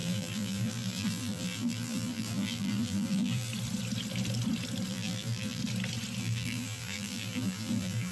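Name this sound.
water tap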